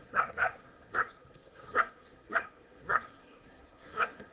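A dog barking: about eight short, separate barks at uneven intervals, roughly one every half second to a second.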